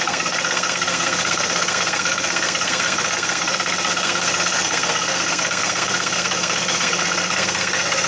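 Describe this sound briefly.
Kubota single-cylinder diesel engine running steadily, driving a mini portable coffee huller as it husks dried coffee into green beans.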